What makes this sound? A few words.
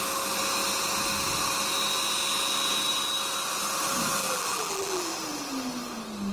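grinder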